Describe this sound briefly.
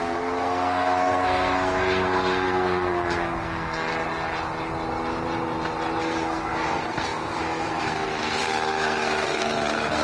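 Engine and propeller of a 50%-scale clipped-wing Piper Cub radio-control plane in flight, a steady drone whose pitch sags and rises several times as the throttle and flight path change.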